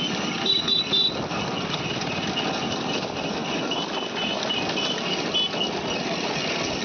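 Steady vehicle engine and road noise while moving at the pace of a bullock cart, with three short high beeps about a second in.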